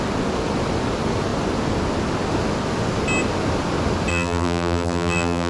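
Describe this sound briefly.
Shallow mountain stream rushing over rocks, a steady even wash of water.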